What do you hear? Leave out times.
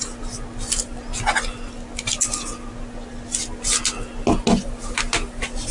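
Trading card being slid into a plastic penny sleeve and rigid top loader: faint rustling and light ticks of plastic.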